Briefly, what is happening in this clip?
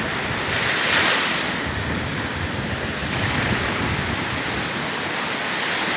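Ocean surf breaking close by and washing over the shore as a continuous rush of foaming water.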